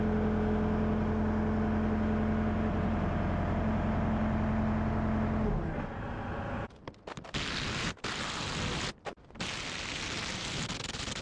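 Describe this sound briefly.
Rapid metal-on-metal impacts rattling on a rusted truck wheel.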